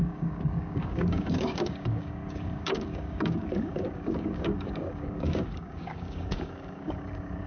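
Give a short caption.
Sharp little clicks and knocks of a hook and lure being handled and worked free of a small fish's mouth, over a steady low hum.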